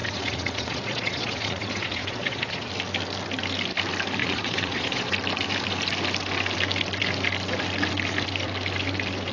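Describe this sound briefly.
Breaded cutlet deep-frying in a pan of hot oil.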